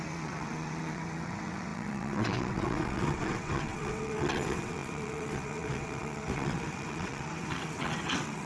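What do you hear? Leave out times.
Hitachi Zaxis ZX200 excavator's Isuzu AA-6BG1TRA six-cylinder inline direct-injection diesel running steadily, with sharp clanks and knocks from the machine's work coming at irregular intervals.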